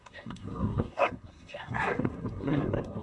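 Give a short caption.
Search-and-rescue dog barking repeatedly at a hidden person: the trained bark indication that tells the handler it has found the casualty.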